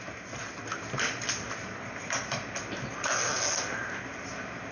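Slime being pressed and kneaded by hand on a tabletop: a few sharp, sticky clicks and snaps at irregular intervals, with a brief hiss about three seconds in.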